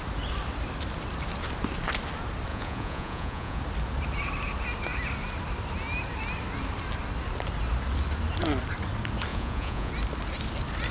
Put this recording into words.
stereofeldaufnahmen im september 07 mittags, project: klang raum garten/ sound in public spaces - in & outdoor nearfield recordings